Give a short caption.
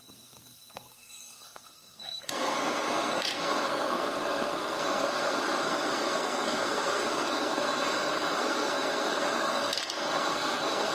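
MAP-gas torch flame hissing at full blast, together with a cordless drill holding a steel brake cable under tension while the torch heats it so the strands won't fray when cut.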